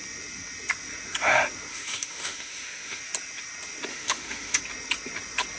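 Irregular sharp clicks and light taps, a few each second, with one short louder rustling or scraping burst about one and a half seconds in.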